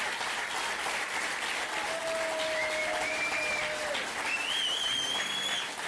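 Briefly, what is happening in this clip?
Theatre audience applauding.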